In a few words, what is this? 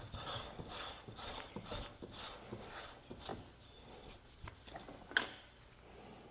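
metal parts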